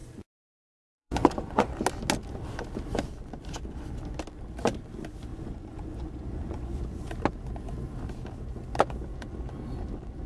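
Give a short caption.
Cabin noise of a vehicle driving on an unsealed sandy track: a steady low rumble from engine and tyres.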